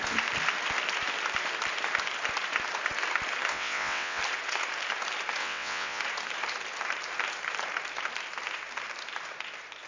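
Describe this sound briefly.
Congregation applauding steadily.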